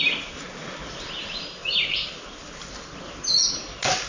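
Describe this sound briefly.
Compound bow shot.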